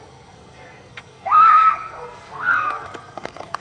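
A child screams twice: a loud, held shriek about one and a half seconds in, then a shorter one that falls in pitch a second later. Quick footsteps of running on pavement follow near the end.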